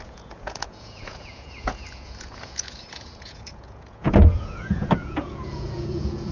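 Light footsteps in hard shoes with small clicks, then a loud heavy thud a little past the middle, followed by a low hum and two sweeping tones that cross each other.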